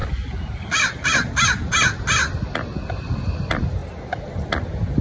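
A crow cawing five times in quick succession, about three caws a second, over a low rumble of wind on the microphone.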